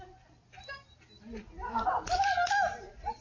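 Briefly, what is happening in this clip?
A handler's voice calling out to her dog.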